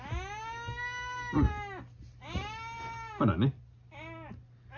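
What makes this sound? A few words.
cat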